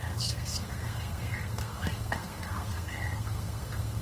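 A person whispering faintly over a steady low hum, with a few hissy sibilant sounds about half a second in.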